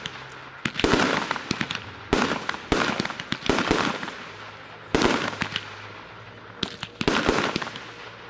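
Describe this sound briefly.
Fireworks display.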